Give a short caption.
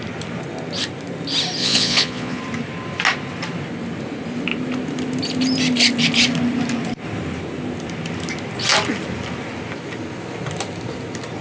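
Cordless drill running slowly as it pre-drills through a metal wall-mount bracket and wooden spacer on a PVC pipe, the bit squeaking against the metal.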